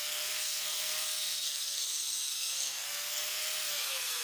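Handheld angle grinder grinding the inside edge of a saddle-cut steel pipe end, easing the cut so the joint fits, with a steady whine. Near the end it is switched off and the whine falls as the disc spins down.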